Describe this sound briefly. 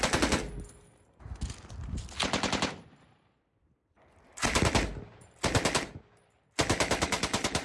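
A 1941 Johnson light machine gun in .30-06 firing several short bursts of automatic fire, each a quick run of evenly spaced shots.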